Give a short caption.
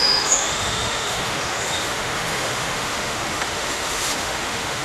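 Steady outdoor hiss of wind and rustling leaves.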